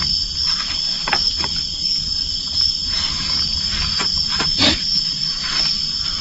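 Night insects calling in a steady high-pitched chorus, with a few faint clicks and taps scattered through it.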